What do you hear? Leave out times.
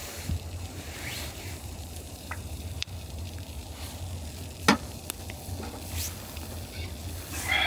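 Clams and scallops sizzling in their shells on a wire grill over charcoal, with frequent sharp clicks of steel tongs, chopsticks and shells knocking on the grate and on one another.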